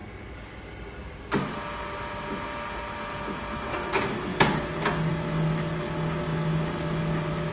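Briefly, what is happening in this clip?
HP multifunction printer running a copy job.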